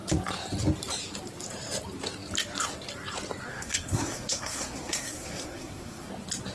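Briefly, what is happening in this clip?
Close-miked chewing and wet mouth smacks of a person eating rice with chicken curry by hand. Irregular sharp clicks run throughout, along with the sound of fingers mixing rice on a metal plate.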